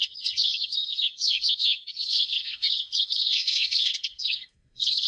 Sound effects > Animals
Robins and finches singing in a bush on an overcast late winters day.